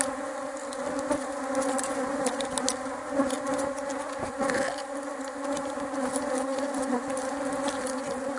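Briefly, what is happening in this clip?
Many honeybees buzzing around open hives, a steady dense hum of wingbeats close to the microphone, with scattered light clicks throughout.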